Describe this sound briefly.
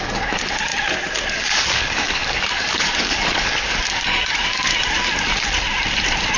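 Electric mountain bike descending a rocky singletrack: tyres crunching and crackling over loose stones and leaves, with the bike rattling and clicking over the bumps.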